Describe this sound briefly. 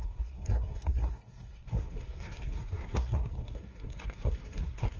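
Mountain bike ridden fast down rocky dirt singletrack: tyres rolling over dirt and rocks with many sharp knocks and rattles from the bike taking impacts, over a steady low wind rumble on the microphone.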